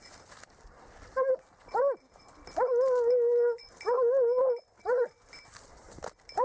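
Spanish hound (sabueso español) baying while trailing a wild boar scent on the leash: a few short yelping bays and two longer, wavering drawn-out bays in the middle, the hound giving tongue on the scent.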